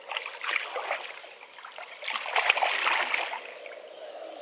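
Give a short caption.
Water splashing and sloshing in irregular bursts as a person wades through a shallow pool, hands moving in the water, with a faint steady trickle between the splashes.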